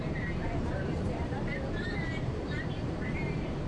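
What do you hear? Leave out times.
Walt Disney World Mark VI monorail car running, a steady low rumble heard from inside the cabin, with people's voices talking over it.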